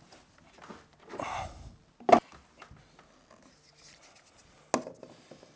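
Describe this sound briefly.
White PVC drain pipe and fittings being handled and pushed together: scattered knocks and rubbing.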